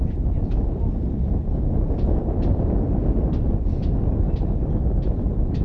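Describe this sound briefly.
Wind buffeting a helmet camera's microphone, a steady low rumble.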